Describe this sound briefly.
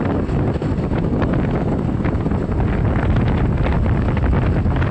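Wind buffeting the microphone of a camera on a moving vehicle: a loud, steady rush and rumble of air with no clear engine note.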